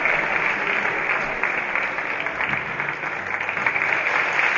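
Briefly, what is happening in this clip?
Large theatre audience applauding.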